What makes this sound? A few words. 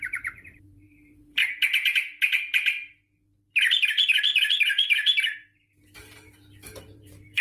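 bulbul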